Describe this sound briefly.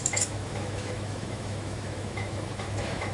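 A few light clicks and soft rustles of hands handling satin cloth on a table and setting scissors to it, over a faint steady hum.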